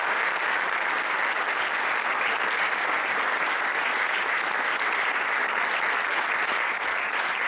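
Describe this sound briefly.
Audience applauding, a dense, even clapping that holds steady.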